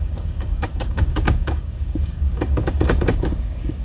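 Rapid, irregular clicking of the car's electrical relays as the push-button start is pressed, with a jump pack standing in for a disconnected battery. The clicks come thickest about three seconds in. The engine does not crank, a sign that the pack is not giving enough power without its boost mode.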